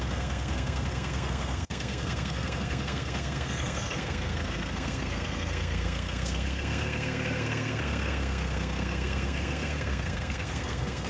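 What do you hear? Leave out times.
Heavy truck engine idling steadily.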